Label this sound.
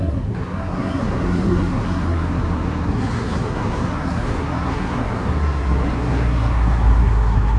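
car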